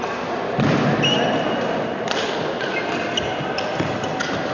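Badminton rally in a large sports hall: sharp, irregular racket strikes on the shuttlecock and quick footfalls, with several short squeaks of court shoes on the floor, over a background of play and voices from neighbouring courts.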